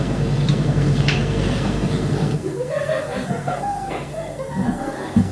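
Steady low hum for about three seconds, then a person laughing softly.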